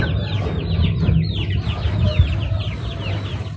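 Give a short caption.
Birds in a chicken pen.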